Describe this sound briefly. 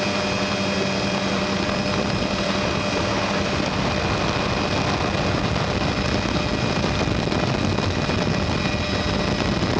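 Helicopter rotor and engine running steadily, heard through the open doorway with wind on the microphone: a loud, even rush with a few constant whining tones over it.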